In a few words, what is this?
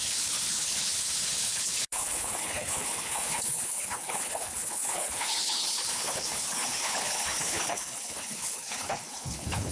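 hail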